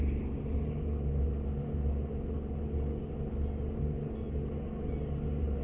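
Outboard motor of a small boat running steadily underway, a deep even drone.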